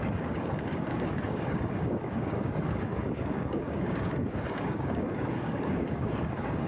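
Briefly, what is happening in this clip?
Steady, loud wind noise on the microphone of a moving motorcycle, with road and engine noise beneath it.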